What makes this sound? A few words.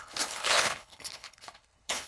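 wrapping paper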